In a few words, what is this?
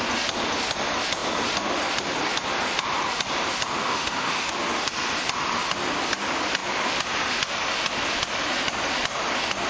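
power hammer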